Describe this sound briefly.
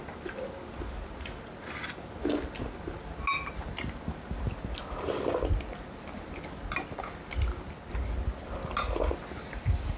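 Eating sounds: chewing, with scattered clinks and taps of a spoon against plates and bowls.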